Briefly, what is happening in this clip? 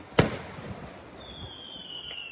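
Maxima Fireworks aerial display.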